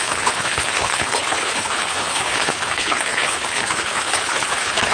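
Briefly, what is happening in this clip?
Steady light rain, a fine patter of many small drops.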